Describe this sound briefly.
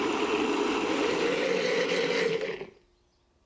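Countertop blender grinding soaked black soybeans, black sesame and cold water into soy milk.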